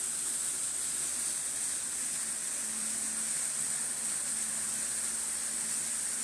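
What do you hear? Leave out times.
Steady rush of water flowing through an old watermill's channel and pouring into a round basin, splashing continuously.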